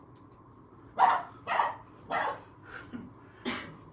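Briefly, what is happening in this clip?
Poodle puppy barking.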